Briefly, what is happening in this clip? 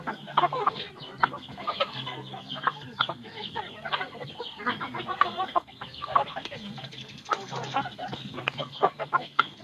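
A flock of domestic chickens clucking continuously while they peck at feed on the ground.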